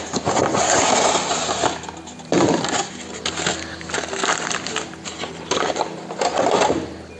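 Crinkling of a small clear plastic bag of plastic rings, along with the rustle of a cardboard box and plastic miniatures tray being handled, in several bursts that stop about six and a half seconds in.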